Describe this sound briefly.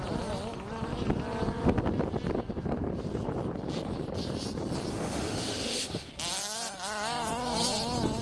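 Several 1/5-scale RC baja buggies' small two-stroke petrol engines running hard, their pitch rising and falling quickly as the throttle is blipped through the turns.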